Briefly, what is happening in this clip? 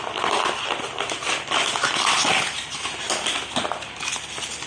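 Irregular rustling, scraping and tapping of a cardboard box and its paper inserts being handled and lifted out by hand, with a couple of quieter lulls.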